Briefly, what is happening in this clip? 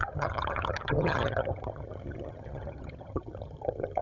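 Muffled underwater sound of a GoPro in its waterproof housing.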